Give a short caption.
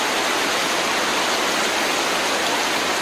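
Heavy rain pouring steadily onto river water.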